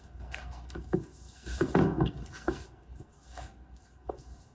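Light knocks, taps and rustles of hands handling plastic items on a tabletop, the loudest knock about two seconds in.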